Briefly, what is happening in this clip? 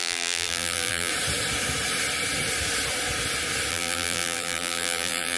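Steam hissing from a GWR Hall class steam locomotive, with a low rumble underneath.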